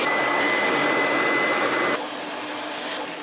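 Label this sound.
hammer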